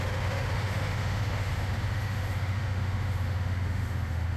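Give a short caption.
Steady low rumble of engines running.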